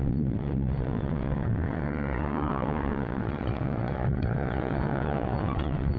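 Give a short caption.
Wind buffeting the microphone of a bicycle-mounted action camera while riding, a loud continuous low rumble, with road traffic swelling past a few times.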